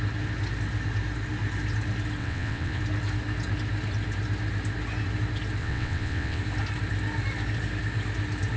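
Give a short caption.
Steady mechanical hum, low and unchanging, with a fainter steady higher whine above it.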